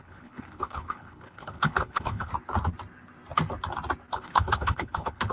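Typing on a computer keyboard: quick runs of keystrokes with short pauses between them, starting about half a second in.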